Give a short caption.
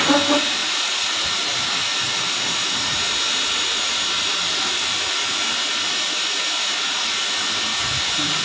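Steady hissing background noise in a small workshop.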